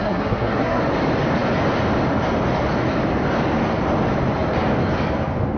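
Ship's steel anchor chain running out by gravity over the windlass gypsy and down the hawse pipe: a loud continuous clatter of links that dies down near the end.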